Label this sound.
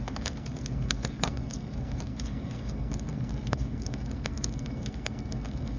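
screwdriver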